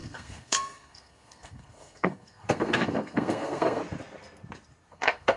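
Hockey shots at a small goal: a sharp stick crack, the shot striking the goal with a short metallic ring about half a second in, and later a quick cluster of sharp stick clacks.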